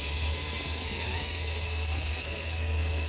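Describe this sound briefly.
Twin electric motors and gearboxes of a radio-controlled Tamiya Clodbuster truck whining steadily as it plows through snow, the pitch dipping slightly under load.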